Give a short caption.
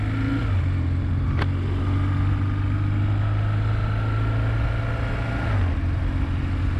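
BMW motorcycle engine pulling away and accelerating.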